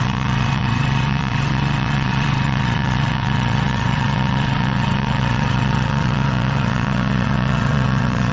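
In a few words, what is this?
lawn mower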